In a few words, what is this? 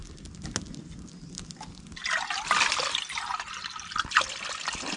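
running water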